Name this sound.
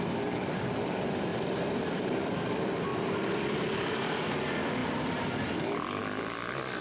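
vehicle engine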